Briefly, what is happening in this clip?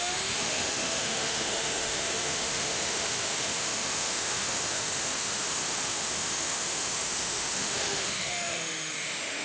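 Two-stroke rescue cut-off saw fitted with a Bullet Blade, revving up and cutting into a car door's hardened-steel Nader pin with a steady high whine and a grinding hiss.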